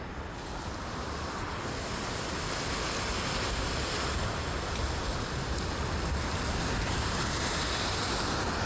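Sea surf washing over rocks with wind buffeting the microphone, a steady rushing noise heavy in the lows that grows gradually louder.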